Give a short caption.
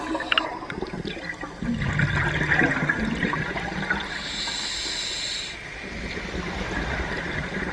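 Underwater water noise.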